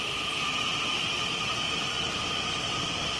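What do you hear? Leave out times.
ITX-Saemaeul electric multiple unit pulling away from the platform: its traction motors whine at two steady high pitches over the rumble of wheels on rail.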